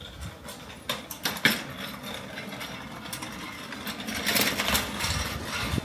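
Footsteps clicking on pavement, with a vehicle's engine coming closer and getting louder toward the end.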